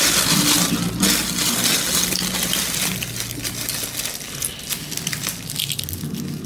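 Shell of a hard-boiled egg crackling and crinkling as it is cracked and peeled by hand: a dense run of small crackles at first, thinning to scattered light clicks.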